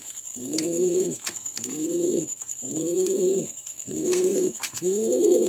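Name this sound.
pigeon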